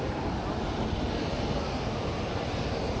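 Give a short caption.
Loud, steady rotor noise of a military rotorcraft running close by, a dense rush with a fast low pulsing underneath.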